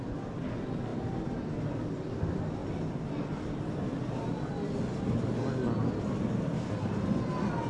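Busy airport terminal ambience: many travellers talking indistinctly at once, with footsteps and the rumble of wheeled suitcases rolling across the hard floor.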